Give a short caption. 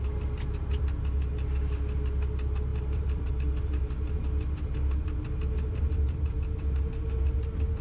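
Steady low rumble inside a freight locomotive's cab on the move.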